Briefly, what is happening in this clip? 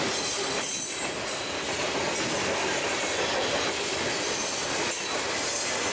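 Freight cars of a mixed train (tank cars, boxcars and covered hoppers) rolling past close by: a loud, steady rush of steel wheels on the rails, with a few brief dips.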